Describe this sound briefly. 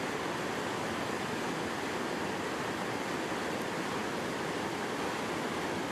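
Whitewater river rapid rushing over and around boulders: a loud, steady, unbroken rush of churning water.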